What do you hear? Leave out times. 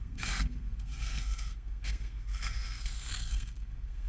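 Wooden stick scraping lines into dry, sandy soil.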